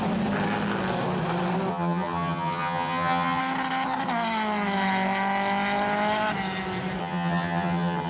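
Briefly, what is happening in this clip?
Several racing car engines running at once on a dirt track, each one revving up and dropping back again and again as the cars accelerate and brake through the turns.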